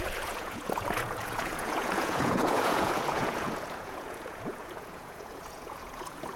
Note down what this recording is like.
Directional microphone, on the edge of lava field and the sea